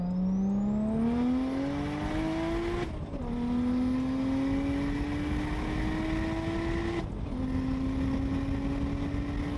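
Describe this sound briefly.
BMW N54 straight-six, converted to a single turbo, pulling hard under acceleration, heard from inside the cabin.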